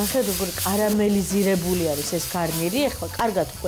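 Steak frying in a pan with cubes of celery root and onion, sizzling steadily, under a woman's voice talking throughout.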